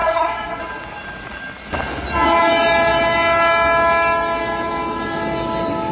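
Train horns sounding over the low rumble of a passing train: a chord horn sounds through the first two seconds, then an abrupt cut brings in a louder, held horn that runs about four seconds and cuts off suddenly near the end.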